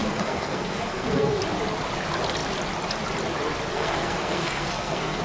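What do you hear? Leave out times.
Steady trickle and splash of pool water running into the overflow gutter's grating, in the echo of an indoor pool hall.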